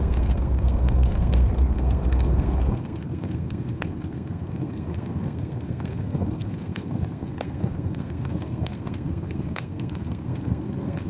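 Wood fire crackling, with scattered sharp pops. A low rumble underneath cuts off abruptly about three seconds in.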